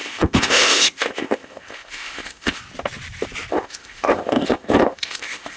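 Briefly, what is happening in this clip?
Series of clicks, taps and short scrapes from a hand tool working the screws of a car's plastic under tray.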